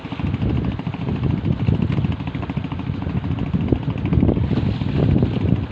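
A boat engine running steadily, with wind buffeting the microphone.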